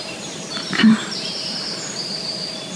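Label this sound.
bird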